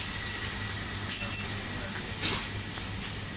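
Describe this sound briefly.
Small-shop background: a steady low hum with scattered short clicks and a few light clinks.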